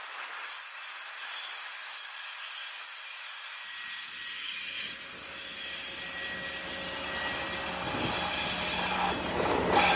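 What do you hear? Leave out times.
An approaching train led by a TEP70S diesel locomotive. Several high, steady ringing tones come from the wheels on the rails.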